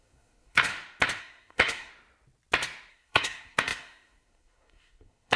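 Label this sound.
staple gun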